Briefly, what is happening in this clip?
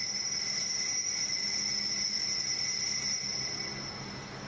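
Consecration bell ringing at the elevation of the host, a high steady ring.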